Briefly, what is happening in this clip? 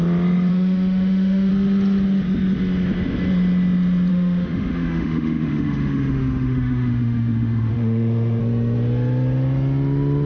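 Sport motorcycle engine under way, its pitch climbing as it pulls through the gears and dropping suddenly at each of several gear changes, over steady wind and road noise on the microphone.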